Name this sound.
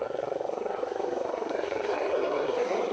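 helicopter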